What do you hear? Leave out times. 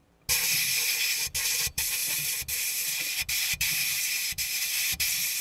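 Abrasive blast gun in a sandblasting cabinet hissing as it strips rust and paint from a tin toy boat's hull.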